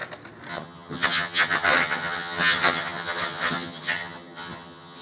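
Clear plastic wrapping crinkling and crackling as it is handled, a burst of rustling that starts about a second in and lasts about three seconds.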